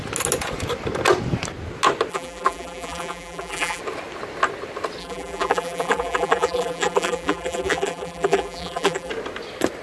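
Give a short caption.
Scattered clicks and small metallic rattles of a stubby screwdriver turning out the screws that hold a car's tail-light housing.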